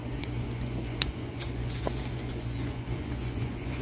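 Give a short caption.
Scattered small clicks and taps from an African grey parrot handling a toy with its foot and beak while lying on its back.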